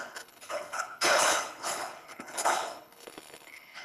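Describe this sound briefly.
Irregular clinks and clatters of hard objects knocking together, like dishes and cutlery being handled.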